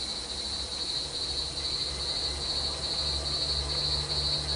Woody House, 桃米里 Puli Township, Nantou County - Cicadas cry and Birds singing
Cicadas cry, Birds singing
Zoom H2n MS+XY